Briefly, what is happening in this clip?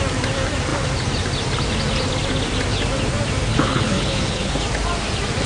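A flying insect buzzing, a steady wavering drone, with faint short high chirps over a low outdoor background hiss.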